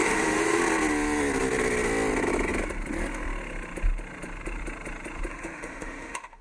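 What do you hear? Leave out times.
Dirt bike engine running as the bike is ridden along a trail, its pitch shifting with throttle and speed.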